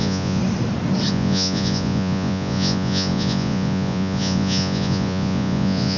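Felt-tip marker drawn across paper: short scratchy strokes, some single and some in quick groups of two or three, as small curved arrows are drawn. A faint steady low hum lies underneath.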